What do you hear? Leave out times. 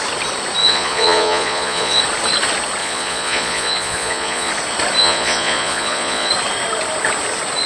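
Knocks and rattles of a plastic laundry basket being handled.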